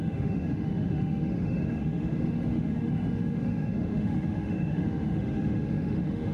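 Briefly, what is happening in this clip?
Boeing 737-800's CFM56 jet engines heard inside the cabin over a steady low rumble.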